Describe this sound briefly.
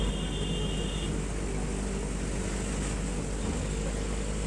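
Steady engine and road noise of a vehicle, heard from aboard while it drives.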